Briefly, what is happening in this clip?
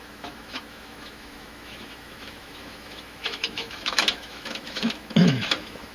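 Hands working inside a gas furnace cabinet: small clicks and rustles of wiring and sheet-metal parts being handled.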